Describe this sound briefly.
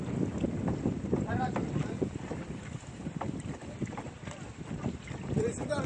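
Water sloshing and churning as a wooden stick stirs it round a plastic drum, with wind buffeting the microphone.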